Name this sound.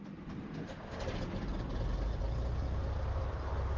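aircraft engine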